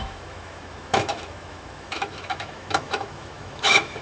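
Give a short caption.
Hand-tool work on a gutter at the eaves: scattered light clicks and taps.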